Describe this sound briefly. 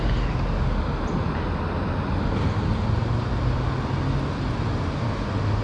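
Steady low outdoor rumble with a hiss above it, uneven in level.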